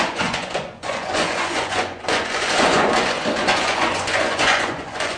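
Inflated latex 260 modelling balloons rubbing and squeaking against one another as a cluster of balloon bubbles is squeezed and arranged by hand: a continuous run of short rubbing noises.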